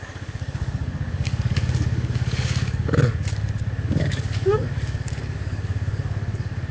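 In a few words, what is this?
engine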